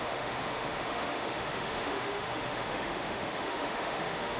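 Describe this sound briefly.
Freight train's hopper wagons rolling past on the rails with a steady rumble and rattle of wheels and running gear.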